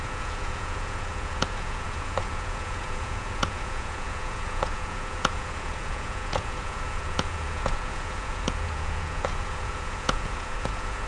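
Computer mouse button clicks, a dozen or so sharp single clicks spaced irregularly, as the pointer picks colours and moves gradient stops in a graphics program. A steady hiss and low hum from a microphone turned up high sits under them.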